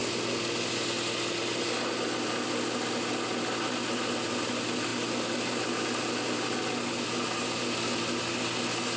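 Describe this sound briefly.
Stationary belt sander with an 80-grit belt running while a wooden workpiece is pressed on it to shape its corners: a steady motor hum with the rasp of the abrasive on the wood.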